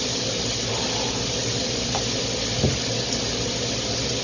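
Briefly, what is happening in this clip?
Chicken thighs sizzling steadily on a Hamilton Beach electric grill.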